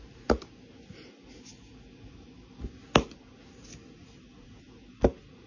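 A handful of short, sharp taps at a computer desk, about five spread over several seconds, with the loudest near the middle and another near the end, over quiet room tone.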